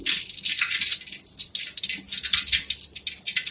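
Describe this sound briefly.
Water running from a tap into a sink: a steady splashing hiss with scattered light knocks.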